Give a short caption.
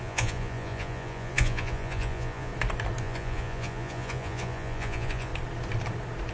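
Computer keyboard being typed on in irregular, scattered keystrokes, with a low steady hum beneath.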